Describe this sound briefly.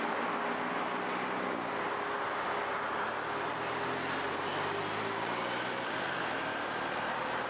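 Road traffic passing close by: heavy diesel vehicles, a bus and articulated lorries, running past with their tyres on the road surface.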